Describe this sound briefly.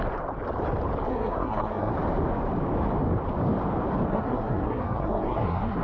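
Ocean water rushing and splashing around a surfboard close to the microphone, with wind buffeting the mic, a steady loud roar.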